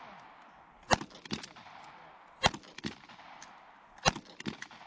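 Gunshots from competitors firing at a shooting range: three loud, sharp shots about a second and a half apart, each followed less than half a second later by a fainter shot.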